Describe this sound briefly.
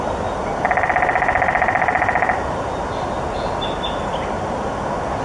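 Downy woodpecker drumming on a dead snag.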